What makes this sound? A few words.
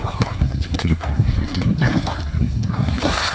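water splashing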